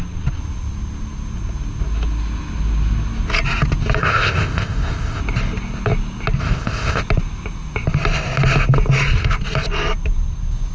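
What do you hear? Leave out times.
Handling noise from a handheld action camera.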